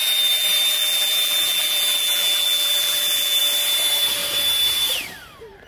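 Electric ducted fan in an RC rock crawler's chassis running at full speed, about 15,000 rpm, blowing downforce onto the rock: a loud, steady high whine over rushing air. About five seconds in it winds down, the pitch falling away.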